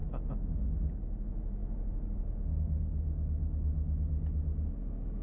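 Renault truck engine heard from inside the cab, pulling a heavily loaded trailer. The low engine hum grows stronger about three seconds in and eases back about two seconds later.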